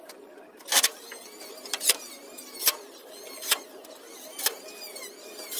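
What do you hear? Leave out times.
Pneumatic nail gun firing nails into wooden wall boards.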